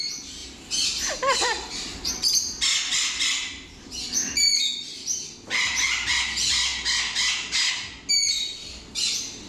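Parrots calling: repeated harsh screeches, with short whistles and chirps between them, some sliding down in pitch.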